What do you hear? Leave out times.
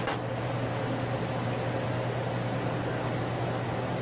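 Steady mechanical hum with a rushing hiss from the kitchen.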